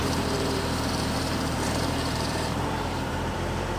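JCB mini excavator's diesel engine running steadily, a low even drone.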